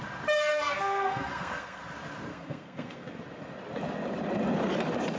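Train horn sounding two short notes, a higher one then a lower a half, about a half seconds in. Then the rumble of a train at the platform swells and stays loud.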